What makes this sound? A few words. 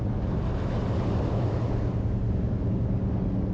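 ocean waves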